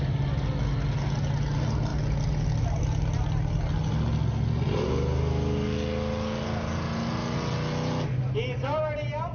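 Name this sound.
race car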